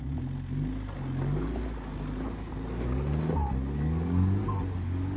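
Modified off-road 4x4's engine revving hard, its pitch rising and dropping several times as the throttle is worked to drive the vehicle up and over rough ground.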